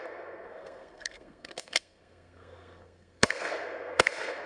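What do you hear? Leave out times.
Glock 34 9mm pistol firing rapid shots, each with a short trailing echo.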